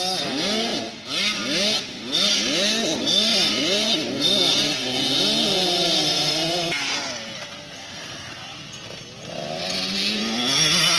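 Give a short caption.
Several two-stroke motocross bikes revving up and falling back in pitch as they ride around the track, the engine notes overlapping.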